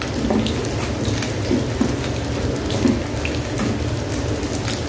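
Rice sizzling lightly in a nonstick wok as a wooden spatula stirs and turns it, with many scattered small taps and scrapes of the spatula against the pan over a steady low hum.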